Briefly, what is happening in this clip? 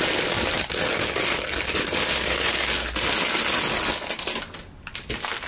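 Clear plastic packaging crinkling and rustling as bundles of bagged diamond painting drills are handled and the outer wrap is pulled off, with a couple of brief lulls.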